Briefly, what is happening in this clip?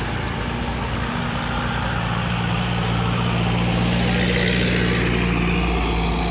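Road traffic passing close by.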